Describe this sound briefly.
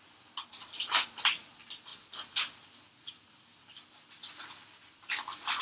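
Light, irregular clicks and small rustles of a fine metal necklace chain being handled and worked loose by hand.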